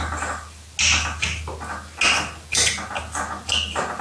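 A handful of sharp, light clicks and taps, the loudest about half a second in, as a greased brass washer is slid down into the overflow (bypass) valve bore of a Karcher HD pressure washer's brass pump head, with small metal parts knocking against the housing.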